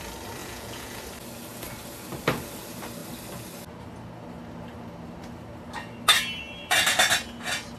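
Stainless steel pot lid clanking against the pot several times near the end, with a ringing metallic tone. Before it there is a steady kitchen hiss with one short knock about two seconds in.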